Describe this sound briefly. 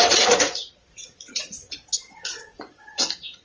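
Wet eating sounds from people picking at fish with their fingers: scattered lip smacks, chewing and finger-sucking clicks.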